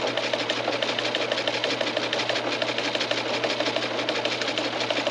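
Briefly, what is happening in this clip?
A small machine clattering rapidly and evenly over a steady low hum.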